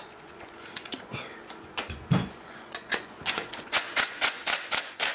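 Hand ratchet wrench clicking as a loosened bolt is backed out of the supercharger on a 3800 L67 engine: a few scattered clicks and a dull knock about two seconds in, then steady clicking at about four a second from about three seconds in.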